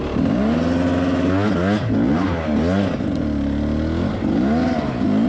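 Beta 250 RR two-stroke dirt bike engine revving up and down in repeated short throttle blips as it crawls at low speed over rocks and roots.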